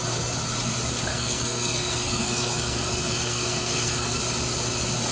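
Steady watery rushing with a faint hum from a running lab-scale distillation column, its ethanol–water mixture bubbling inside.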